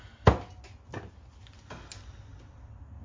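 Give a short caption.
A pressurised jet hissing as it is blown through a small-engine carburetor's jets and passages to clear them.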